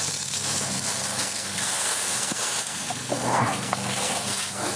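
Leafy shrub branches and twigs rustling and scraping against each other as a freshly cut branch is pulled out through the shrub, with a brief louder rustle about three and a half seconds in.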